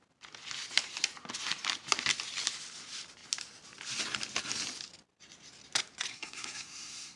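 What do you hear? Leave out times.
Packaging crinkling and rustling as eyeglasses are unpacked and handled, in irregular bouts separated by quieter pauses, with a few sharp clicks.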